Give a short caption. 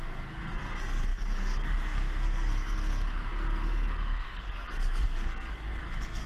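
Go-kart running at speed: a continuous drone of motor and tyre noise whose pitch rises and falls slightly.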